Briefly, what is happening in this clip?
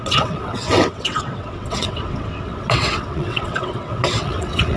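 A person slurping and chewing instant noodles, with many short wet mouth clicks and smacks.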